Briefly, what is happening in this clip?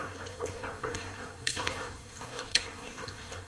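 Knife and plate clinking and tapping now and then as a green mango is handled and cut.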